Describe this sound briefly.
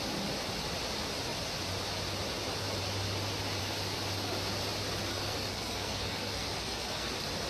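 Steady hiss of heavy thunderstorm rain pouring down and running over flooded pavement, with a low rumble that comes and goes underneath.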